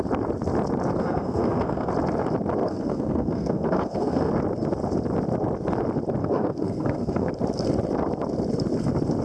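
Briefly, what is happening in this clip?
Steady wind buffeting the microphone over water splashing and lapping against a kayak being paddled through choppy water.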